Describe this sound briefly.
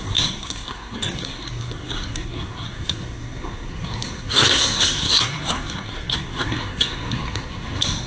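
Close-miked eating of marinated prawns: shells being peeled and the prawns chewed, in bursts of wet crackling and clicking several times, over a faint low hum.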